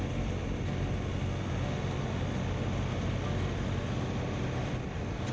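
John Deere 3046R compact tractor's diesel engine running steadily under load, driving its front-mounted PTO snow blower as it throws snow.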